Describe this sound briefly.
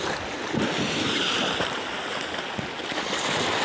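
Fast, muddy Indus River water rushing and lapping against a crumbling sandy bank that it is eroding, with wind buffeting the microphone.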